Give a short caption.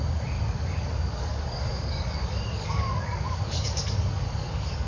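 Birds and insects.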